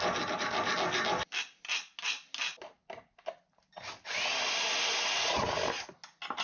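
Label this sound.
drill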